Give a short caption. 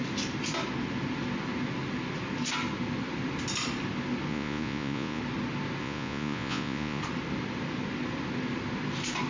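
Knife and cutting-board knocks and clicks as an artichoke is trimmed and its leaves pulled off, about a dozen short sharp sounds spread irregularly. Under them runs a steady low hum.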